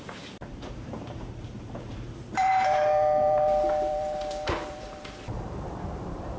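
Two-note ding-dong doorbell chime, rung once about two seconds in, a higher tone then a lower one, ringing out and fading over about three seconds. A short thump sounds near the end of the ring.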